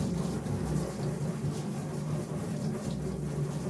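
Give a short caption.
Water spraying from a handheld sink sprayer onto a deba kitchen knife's blade and splashing into a stainless steel sink, rinsing off the sharpening slurry.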